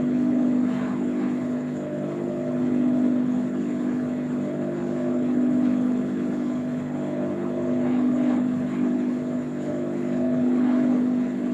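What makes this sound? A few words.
sewing machine motor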